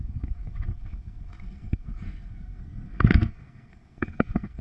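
Handling noise from an action camera being moved on its mount on a plastic paddleboard: rumbling on the microphone, then a sharp clatter of knocks about three seconds in and a few lighter taps near the end.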